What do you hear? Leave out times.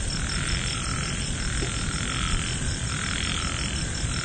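Night chorus outdoors: a steady, high, pulsing insect trill.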